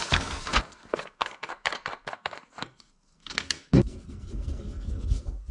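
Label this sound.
plastic bag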